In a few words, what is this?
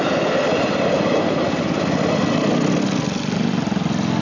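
train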